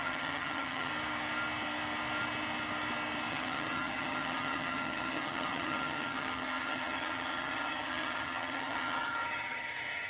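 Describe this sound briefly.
High-speed spindle of a Stepcraft M.1000 CNC router running with a steady whine while milling a carbon fiber sheet under water.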